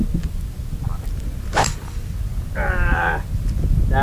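A 3-wood striking a golf ball out of the rough: one sharp click about two seconds in, the shot caught clumsily and heavy. A short wavering voice-like call follows about a second later.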